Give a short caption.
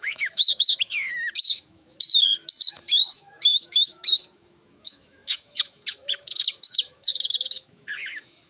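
Caged lark singing.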